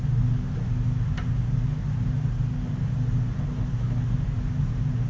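Steady low machine hum with a constant low drone, from running equipment, with one faint click about a second in.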